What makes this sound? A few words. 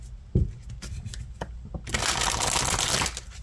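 playing cards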